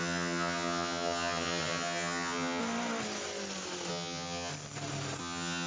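Several bilcross race cars' engines revving together, their pitches rising and falling as the cars race.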